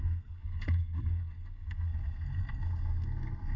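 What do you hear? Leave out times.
Racing go-kart's engine idling with a loud low rumble as the kart creeps slowly in the pits.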